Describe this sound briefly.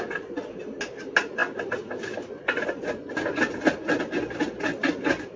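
Small metal electrical box and hand tools being handled: a run of irregular sharp clicks, taps and scrapes of metal on metal as the box is opened, a screwdriver is worked and pliers grip a metal bracket.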